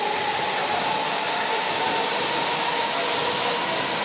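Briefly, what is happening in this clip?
Keisei AE-series Skyliner electric train running past as it departs, with loud steady rolling noise from the wheels on the rails and a slowly rising whine as it picks up speed.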